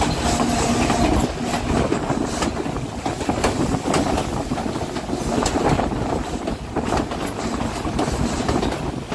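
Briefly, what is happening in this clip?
Narrow-gauge White Pass & Yukon Route passenger car rolling along the track: a steady rumble with the wheels clacking over the rail joints.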